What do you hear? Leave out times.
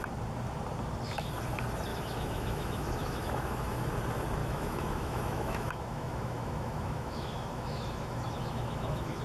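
Steady low rumble of road traffic, with a few faint bird chirps and several sharp clicks scattered through.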